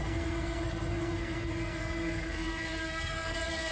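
DJI Mini 2 quadcopter drone hovering, its propellers giving a steady whine with a slight waver in pitch.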